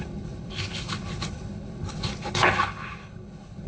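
Kitchen knife cutting through raw chicken legs on a plastic cutting board: soft slicing and scraping, then one sharp knock against the board about two and a half seconds in.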